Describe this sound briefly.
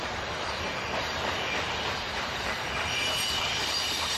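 Covered hopper cars of a freight train rolling steadily past close by: a continuous rumble of steel wheels on rail with clicking over the rail joints. Now and then a thin high wheel squeal rises above it.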